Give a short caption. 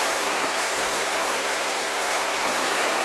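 Steady, even wash of splashing water from swimmers racing in an indoor swimming pool.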